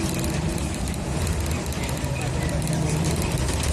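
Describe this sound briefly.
Steady low engine and road rumble of a road vehicle, heard from inside while it drives along.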